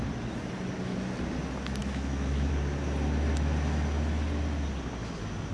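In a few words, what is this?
vehicle engine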